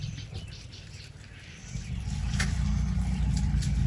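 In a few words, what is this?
elephant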